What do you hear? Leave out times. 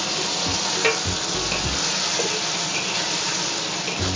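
Wok sizzling as spring onions, ginger and garlic fry in oil with rock sugar and a splash of water, the stage where the rock sugar is being melted. A metal wok spatula stirs the food, scraping and clicking against the wok now and then over the steady sizzle.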